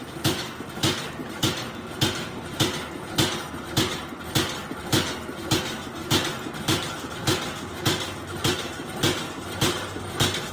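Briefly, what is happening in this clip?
Flywheel-driven mechanical punch press punching holes in a steel sheet.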